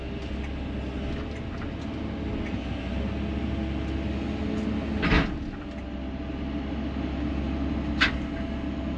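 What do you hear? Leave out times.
Hydraulic excavator's diesel engine running steadily under load, heard from inside its cab, while the boom and bucket lift a bogged D11 bulldozer. Several sharp knocks break in along the way.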